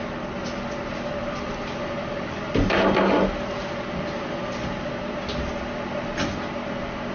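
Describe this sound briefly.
Steady low hum in a small room.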